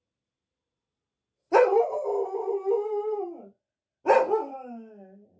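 A dog howling: a long howl a little under one and a half seconds in that drops in pitch at its tail, then a second, shorter howl that slides steadily downward, with a third just starting at the very end.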